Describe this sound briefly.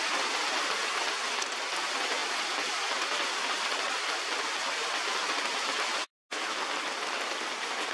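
Heavy rain pouring steadily on foliage as a dense, even hiss.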